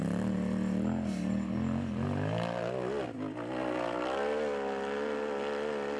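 Rock bouncer race buggy's engine at full throttle, its revs jumping up just after the start and rising and falling in quick wobbles, then held high and steady for the last few seconds.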